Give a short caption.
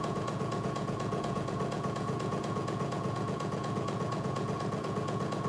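CNY E900 portable embroidery machine running a test stitch-out of lettering, the needle going at a fast, even rate over a steady motor hum.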